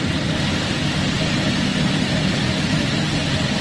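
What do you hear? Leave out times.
Chilled potato strips deep-frying in hot oil, a steady even sizzle.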